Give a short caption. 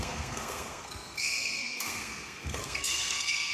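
Badminton doubles rally: rackets smacking the shuttlecock, with court shoes squeaking and stamping on the wooden floor.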